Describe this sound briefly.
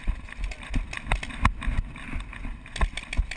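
A paintball player running across grass, with footsteps and gear rattling close to a head-mounted camera and many sharp clicks and knocks.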